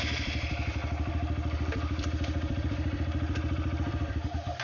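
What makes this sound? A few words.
motorcycle engine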